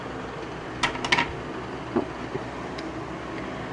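Steady low room noise, like a fan running, with a few faint clicks about a second in and a brief soft "oh" just after two seconds.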